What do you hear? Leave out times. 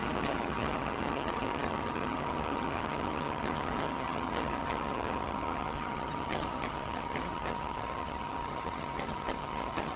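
Train wheels clicking over rail joints as a train moves through the station.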